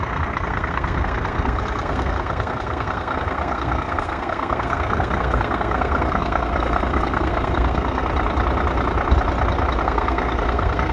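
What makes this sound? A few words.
truck engine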